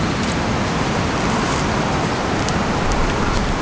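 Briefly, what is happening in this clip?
Steady outdoor wind noise over a low rumble.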